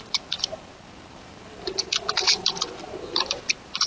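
Computer keyboard keys clicking as a terminal command is typed: a few keystrokes, a pause of about a second, then a quick run of keystrokes and a few more.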